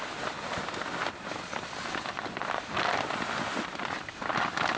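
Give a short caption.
Rain falling, heard as a dense, irregular patter of drops.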